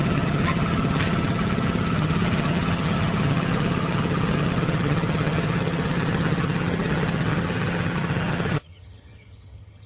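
Homemade four-wheel-drive minitractor engine running steadily under load while pulling a plough through the soil. It cuts off abruptly about eight and a half seconds in, leaving only faint outdoor background.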